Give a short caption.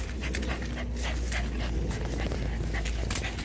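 Hunting dog panting at an armadillo burrow, with rustling and scraping in dry pine-needle litter as the hole is worked with a stick.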